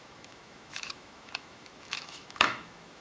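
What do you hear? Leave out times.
Hot glue gun and a small pine cone being handled close up: a scatter of small clicks and crackles.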